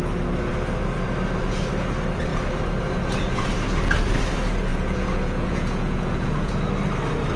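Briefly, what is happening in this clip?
Scania N320UB city bus diesel engine, heard from inside the bus. It runs steadily.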